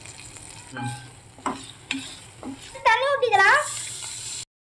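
Wooden spatula stirring and scraping frying vegetables in an aluminium kadai, with a few short clicks and a light sizzle. A brief high wavering sound comes about three seconds in, then a rush of sizzling as water is poured into the hot pan, and the sound cuts off abruptly.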